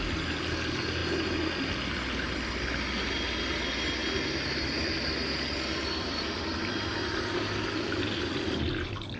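Water pouring from a waterfall-spout mixer tap into a ceramic basin, a steady splashing rush that dies down about eight and a half seconds in.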